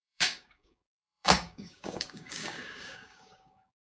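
Puffing on a tobacco pipe while relighting it with a lighter, and blowing out the smoke. Two sharp puffs come about a second apart, then a couple of small clicks and a longer breathy exhale that fades out near the end.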